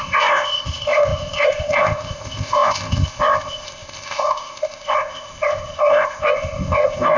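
Beagles giving tongue on a freshly jumped rabbit: a quick run of short, high yelping barks, a few a second, with a deeper-voiced dog joining near the end.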